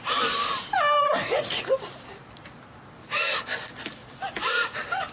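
High-pitched whining, whimpering cries with breathy gasps between them; one cry glides down in pitch about half a second in, and a run of short rising-and-falling cries comes near the end.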